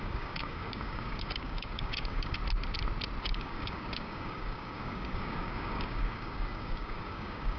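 Mountain bike rolling fast down a muddy dirt track: a steady rush of wind and tyre noise, with a quick irregular run of light clicks and rattles in the first half.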